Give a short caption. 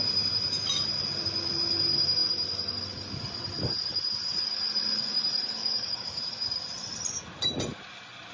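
Gravity-feed paint spray gun spraying: compressed air hisses with a steady high whistle.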